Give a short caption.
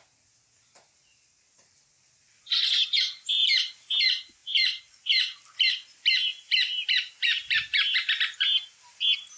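Caatinga cacholote (casaca-de-couro) singing.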